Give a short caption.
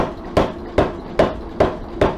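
Steady gas forge running.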